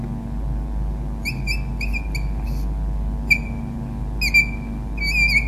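Whiteboard marker squeaking against the board as figures are written: short, high-pitched squeaks in clusters of quick strokes, starting about one and a half seconds in.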